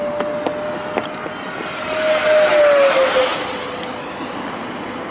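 The 70 mm electric ducted fan of an FMS Yak 130 RC jet at high power, a whine with rushing air. It grows loud as the jet makes a fast pass about two to three seconds in, and the whine's pitch drops as the jet goes by, then fades.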